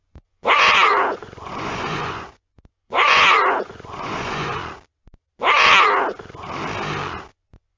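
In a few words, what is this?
jaguar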